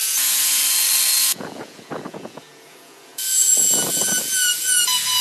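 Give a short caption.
Hand chisel strokes cutting and shaving wood, quick scraping strokes one after another.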